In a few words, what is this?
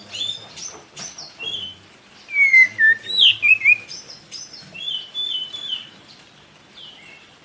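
magpie-robin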